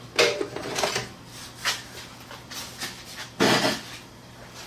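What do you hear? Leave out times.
Top cover of a VHS VCR being lifted and slid off the chassis: a series of knocks and scraping clatters.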